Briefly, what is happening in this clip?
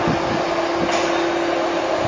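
KiHa 11 diesel railcar pulling slowly into the station, its diesel engine giving a steady hum over the rumble of the wheels.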